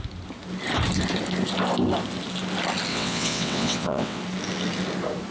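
Cloth piping bag squeezed to pipe frosting onto cupcakes, making short wet squishing noises about once a second, over a steady low hum.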